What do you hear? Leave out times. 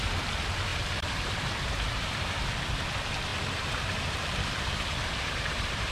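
Steady outdoor noise: an even hiss with a low rumble beneath it.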